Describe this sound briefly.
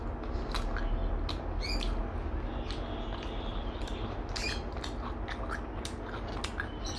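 Close-miked eating sounds: a person chewing, with many short wet mouth clicks and smacks scattered throughout, over a steady low hum.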